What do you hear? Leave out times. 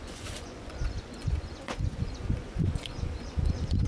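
An egg shell being tapped with a knife to crack it.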